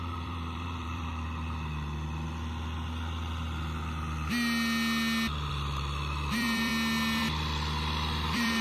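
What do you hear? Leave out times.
Kubota tractor's diesel engine running under load as its rotavator churns a flooded rice paddy; the engine note sags and recovers a couple of times.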